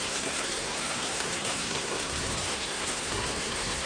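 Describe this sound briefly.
Steady heavy rain hissing, with thunder rumbling low in the background.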